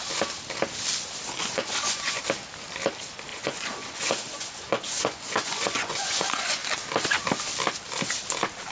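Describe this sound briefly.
Large cleaver-like knife chopping onions on a wooden cutting board.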